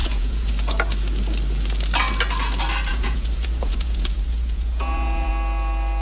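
Light clinks and a brief clatter of cutlery and dishes. About four and a half seconds in, a clock starts chiming, a set of sustained bell-like tones.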